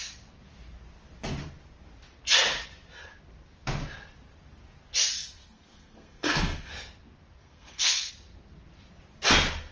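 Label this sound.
breathing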